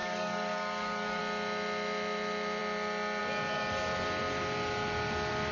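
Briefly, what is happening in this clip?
Atlanta Thrashers arena goal horn.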